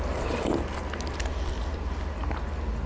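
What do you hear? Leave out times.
Close-miked chewing and eating of soft, milk-soaked rasabali, with a few sharp clicks of a metal spoon against the serving tray, over a steady low hum.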